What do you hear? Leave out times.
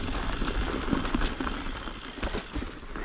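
Ibis Ripmo mountain bike riding down a chunky, loose-rock trail: tyres crunching over rock, with many sharp clattering knocks from the bike.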